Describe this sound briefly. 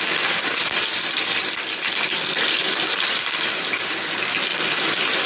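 Beef pieces sizzling in hot oil in a steel wok as they are sautéed, a steady hiss that swells and eases as a spatula stirs them.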